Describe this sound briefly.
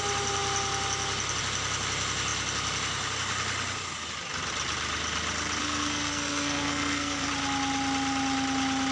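A tractor engine runs under load while the hydraulic tipper raises the trailer bed.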